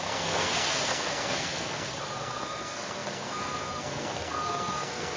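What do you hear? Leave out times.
Land-clearing loader running with its engine revving up and down.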